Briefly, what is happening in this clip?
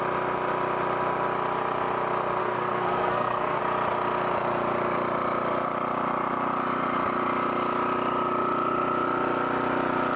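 Atco B17 cylinder lawnmower's small petrol engine running steadily.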